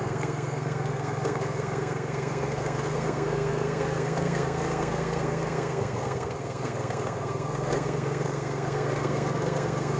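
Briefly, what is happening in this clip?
Motorbike engine running steadily as the bike is ridden along a track.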